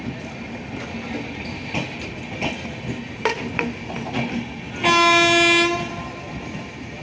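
Passenger sleeper coaches rolling past, their wheels clacking rhythmically over the rail joints under a steady rumble. A little past halfway, a train horn sounds once, a single steady note lasting about a second.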